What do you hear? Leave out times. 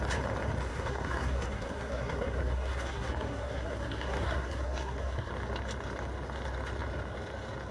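John Deere tractor's diesel engine running steadily as it pulls a manure spreader whose rear spreading mechanism throws out manure, a continuous low mechanical rumble.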